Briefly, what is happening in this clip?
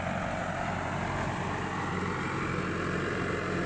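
Farm tractor's diesel engine running steadily under load as it drags a tillage implement through a flooded rice paddy.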